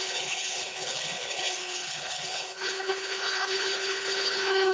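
Electric oscillating cast saw running with a steady whine as its round blade cuts through a plaster cast on a forearm.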